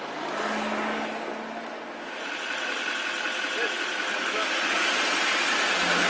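Road and traffic noise heard from inside a moving car, with a faint low engine hum early on. The noise grows louder about halfway through.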